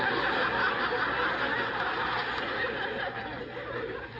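Sitcom studio audience laughing, heard through a tablet's speaker; the laugh is loudest at first and slowly dies down.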